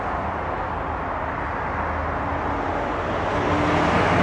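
Power liftgate on a 2011 Chevrolet Tahoe opening under its motor, heard under a steady rushing noise that grows louder toward the end, with a faint hum coming and going from about halfway.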